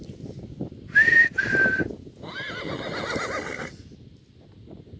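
Horse whinnying close by: a loud, high, steady-pitched opening about a second in, broken by a short gap, then a longer call that wavers up and down and stops about halfway through.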